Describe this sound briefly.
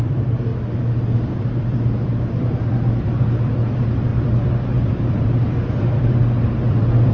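New York City subway train approaching the platform: a steady low rumble and hum throughout.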